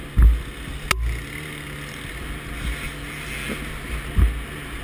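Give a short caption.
KTM 200 XC-W single-cylinder two-stroke dirt bike engine revving up and down as it is ridden over rough woods trail, with frequent dull thumps from the bumps.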